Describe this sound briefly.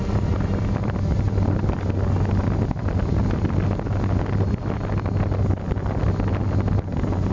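Loud, steady machine hum: a constant low drone that holds one pitch throughout, over a dense rushing noise.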